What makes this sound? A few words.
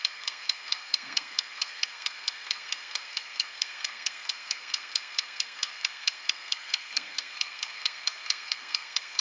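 kitchen timer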